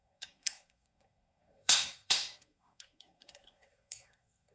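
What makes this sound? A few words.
torque wrench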